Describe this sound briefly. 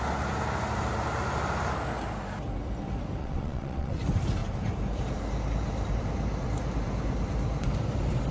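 Steady engine and road rumble heard inside the cab of a moving Kenworth T680 semi truck.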